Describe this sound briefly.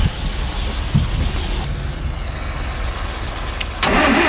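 Starter cranking the long-parked 1949 Plymouth's flathead six-cylinder engine.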